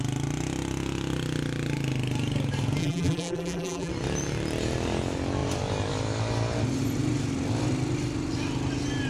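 Motor vehicle engines running in slow street traffic. About three seconds in, one engine rises in pitch for several seconds as it speeds up, then drops back to a steady low running note.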